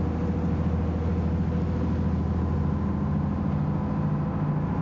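Fishing boat's inboard engine running steadily underway, a constant low drone, with the rush of churned water from the wake.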